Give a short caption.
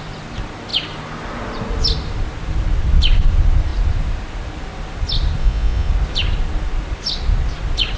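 Eurasian tree sparrow chirping.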